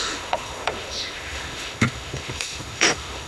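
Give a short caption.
Seasoning spooned onto a salad in a steel bowl: scattered light clicks and taps of the spoon.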